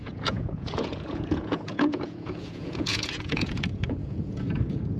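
Irregular clicks and knocks of fishing rods and tackle being handled on a bass boat's front deck. A low steady hum from the electric trolling motor comes in about halfway through.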